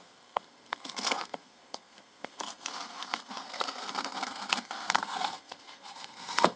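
Scissors slitting the packing tape along a cardboard shipping box: scattered snips and crinkles, then a longer stretch of scraping, rustling cutting in the middle, with a sharp click near the end.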